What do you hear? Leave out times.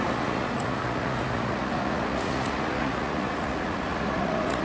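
Steady vehicle noise: a Scania heavy truck's diesel engine running, a low even hum under a wash of traffic noise.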